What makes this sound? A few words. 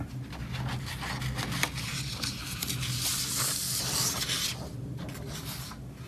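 paper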